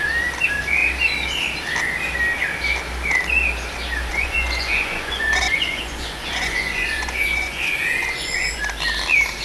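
Birds chirping in the background: a busy run of short, high, twittering calls, over a low steady rumble.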